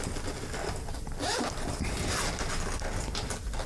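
Zipper on a small leather-feel bowling bag being pulled open by hand, faint.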